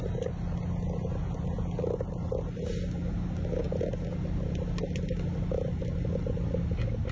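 Semi-truck's diesel engine running, heard from inside the cab as a steady low rumble; the engine note drops lower about seven seconds in.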